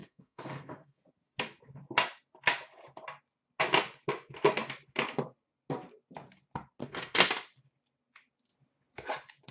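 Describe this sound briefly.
Plastic shrink-wrap on sealed trading-card boxes being crinkled and torn by hand, in irregular bursts with pauses, with occasional knocks of boxes being handled.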